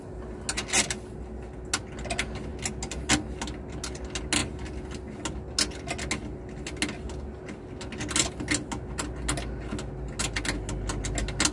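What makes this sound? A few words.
hand tools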